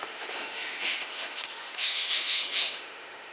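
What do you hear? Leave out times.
Handling noise from a clear plastic egg-incubation tub being held and moved.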